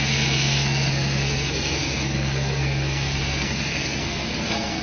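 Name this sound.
engine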